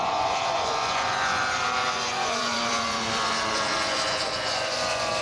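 Several giant-scale radio-controlled warbird models flying past together, their propeller engines running as one layered drone. The engine notes fall slowly in pitch as the formation passes.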